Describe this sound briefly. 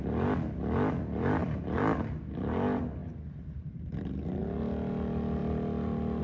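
Can-Am Renegade ATV engine revving hard in repeated throttle blips and longer pulls as the quad wades through a deep water-filled mud hole, the pitch climbing and dropping again and again.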